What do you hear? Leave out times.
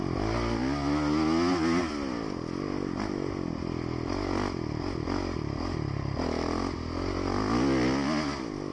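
Honda motocross bike's engine heard close up from on board, revving hard under racing throttle: the pitch climbs sharply again and again and drops back between, as the rider accelerates, shifts and rolls off for corners.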